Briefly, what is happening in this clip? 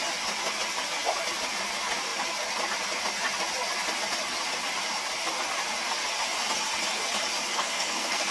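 Large vertical band saw running and ripping a thick squared timber beam: a steady hissing cutting noise with a high whine over it, unbroken throughout.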